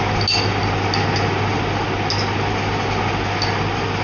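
A steel spoon clinking against a small glass bowl while spooning out raw mango powder (amchur): a few light, separate clinks, the sharpest about half a second in.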